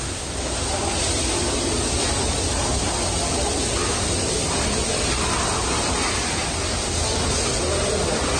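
Steady hissing background noise with faint voices now and then.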